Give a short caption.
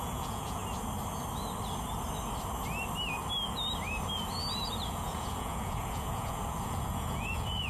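Oriental magpie-robin singing.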